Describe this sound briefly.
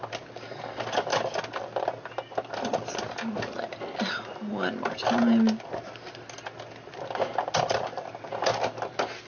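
A manual die-cutting machine in use. Metal cutting plates and a die click and knock as they are handled and fed in. There are stretches of rolling mechanical noise as the crank is turned and the plates pass through the rollers.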